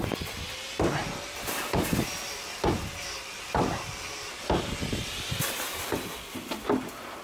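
Hammer blows on a wooden stake, a sharp knock about once a second at an even pace.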